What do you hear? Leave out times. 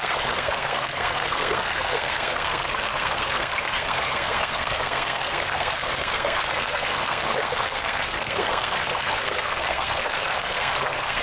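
A steady, even rushing noise that never changes or breaks, with no distinct events in it.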